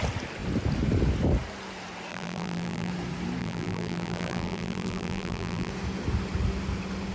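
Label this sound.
engine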